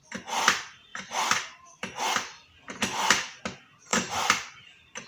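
Kitchen knife drawn again and again through a handheld knife sharpener: a rasping scrape about every 0.8 seconds, six or seven strokes, honing the blade sharp.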